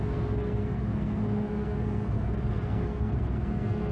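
Ferry's diesel engines running steadily underway, a constant low drone with a steady hum on top, heard from the car deck.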